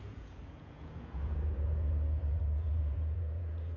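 A low, steady rumble that grows louder about a second in and holds there.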